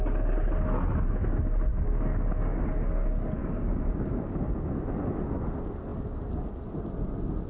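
A long rolling thunder rumble with a rain-like hiss. It comes in suddenly, is loudest at first, and slowly eases off over several seconds.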